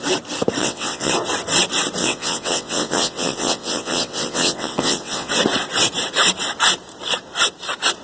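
A hand saw (a "samurai" pull saw) cutting a ring through the bark of a large poplar log, in quick, even strokes at about four a second, with a brief pause near the end before the strokes resume.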